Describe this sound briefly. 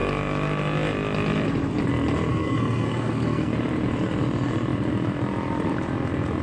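Motorcycle and motorcycle-tricycle engines running past on the street, their pitch rising and falling as they go by.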